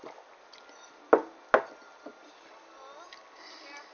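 Two sharp knocks about half a second apart, over faint voices.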